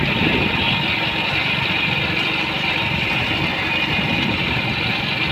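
Motorcycle engine running steadily while being ridden, with a constant rush of noise over it.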